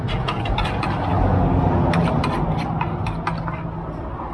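Metal spoon scraping and knocking against a clay mortar and plate as pounded papaya salad is scooped out: a run of quick clicks in the first second, then another run about two seconds in. A steady low hum runs underneath.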